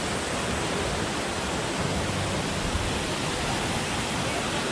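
Steady, even rush of falling water from Lanka Ella waterfall.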